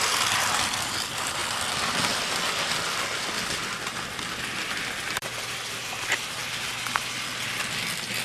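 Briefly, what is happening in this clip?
HO scale model steam locomotive and its cars running on the layout's track: a continuous clattering rattle of small wheels over rails, with a steady low hum underneath. It swells and fades several times as the train comes past and moves away.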